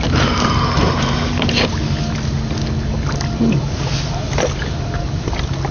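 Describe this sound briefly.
Sounds on a fishing boat on the water.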